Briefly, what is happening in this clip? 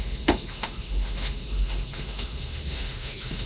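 Scattered light clicks and small knocks at irregular moments over a steady low hum and rumble.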